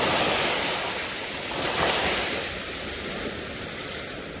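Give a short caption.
Small sea waves breaking and washing up a sandy beach.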